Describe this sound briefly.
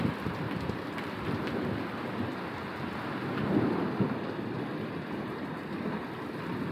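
Heavy thunderstorm rain pouring steadily, with thunder rumbling.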